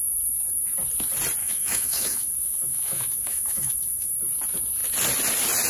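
Steady high-pitched insect chorus, with a few faint light crackles and a louder rustle near the end.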